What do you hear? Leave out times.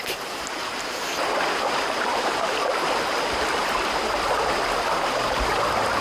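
Shallow rocky forest stream flowing steadily over stones.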